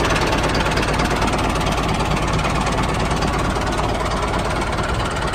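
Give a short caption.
Tractor engine running steadily, with an even low throb.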